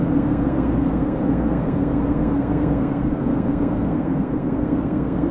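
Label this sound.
drone music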